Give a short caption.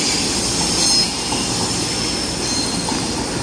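Train wheels squealing against the rails.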